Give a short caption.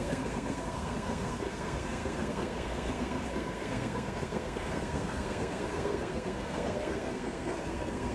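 A long train's wagons rolling past without a break, the wheels clattering over the rails, with a thin steady high whine running through it.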